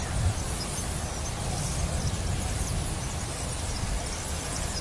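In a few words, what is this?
birds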